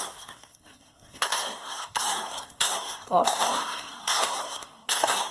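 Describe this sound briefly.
Shovel jabbing and scraping through wet, coarse-gravel concrete in a series of short gritty strokes with pauses. The stone is being tamped down by hand to compact the concrete around a rebar column.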